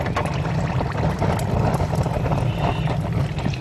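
Red-hot steel axe head, cut from an old circular saw blade, being quenched in water to harden it: sizzling and bubbling with many small crackles over a steady low rumble.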